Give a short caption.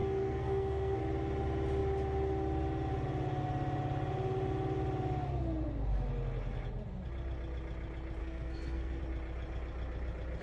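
Kukje 5015-N tractor's diesel engine heard from inside the cab, running steadily at working revs while driving.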